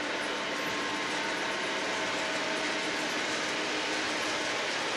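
Lionel O-gauge model train, pulled by two SD70ACe diesel locomotives, running steadily on tubular three-rail track: a continuous mechanical whir and clatter of metal wheels and motor gearing.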